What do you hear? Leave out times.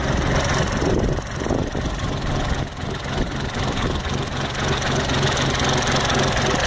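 Vauxhall Corsa C's Z10XE 1.0-litre three-cylinder Ecotec petrol engine idling steadily.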